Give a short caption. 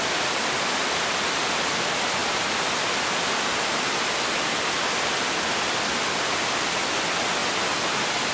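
Small river waterfall cascading over rocks, with the river running over shallows: a steady, even rush of water that does not change.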